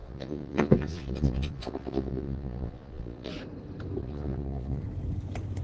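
Steady low rumble of wind and boat noise, with a quick cluster of knocks and clicks about a second in and a short hiss about three and a half seconds in.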